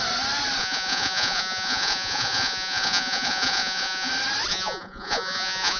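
FPV quadcopter's brushless motors and propellers whining steadily in flight. About five seconds in the throttle is chopped: the whine swoops far down in pitch and climbs straight back, then dips again just at the end.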